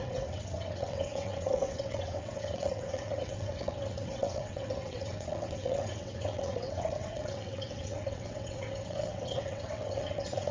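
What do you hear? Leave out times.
Aquarium aeration bubbling steadily, with a trickle of water and a low steady hum underneath.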